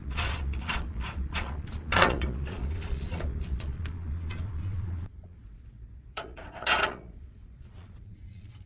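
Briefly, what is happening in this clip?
Metal clinks and knocks as a new metal fuel-tank strap and its bolts are handled and hung from a pickup's frame.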